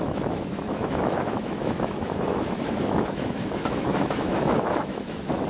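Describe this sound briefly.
Passenger coach of a steam-hauled heritage train running along the line, heard from an open carriage window: steady noise of wheels on the rails and rushing air, with irregular knocks from the running gear.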